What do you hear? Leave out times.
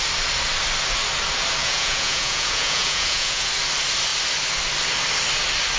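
K class steam locomotive letting off steam in a loud, steady hiss that goes on without a break.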